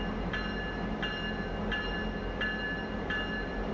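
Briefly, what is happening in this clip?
EMD F-unit diesel locomotives running while switching, their engines giving a steady low rumble. Over it the locomotive bell rings continuously in a steady rhythm.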